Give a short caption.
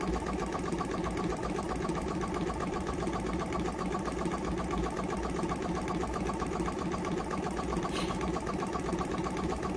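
Small air compressor built into a portable jump-starter box, running steadily with a fast, even mechanical clatter. Its motor, which had been seized, is still tight and barely running, and the unit's internal battery is weak.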